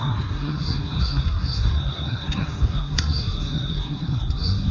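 Evening insects: a steady high trill with short chirps repeating above it every half second to a second, over a steady low rumble. A few faint clicks come through.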